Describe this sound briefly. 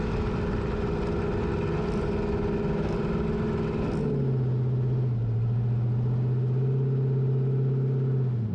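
Racing jet boat's engine heard from the cockpit, running hard with rushing water and wind noise.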